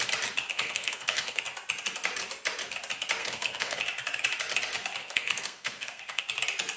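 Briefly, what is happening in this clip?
Logitech G810 Orion Spectrum mechanical keyboard with Romer-G switches being typed on fast and continuously, a dense run of key clicks with a few brief pauses.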